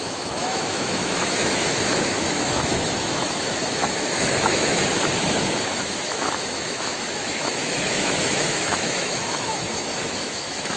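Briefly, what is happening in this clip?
Sea waves washing onto the shore.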